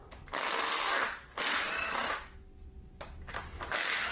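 Cordless power driver run in three short bursts of about half a second each, spinning camshaft bearing cap bolts loose a little at a time in the set order.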